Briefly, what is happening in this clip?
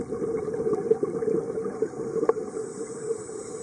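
Underwater sound picked up by a camera on the reef: a muffled, steady rush of water.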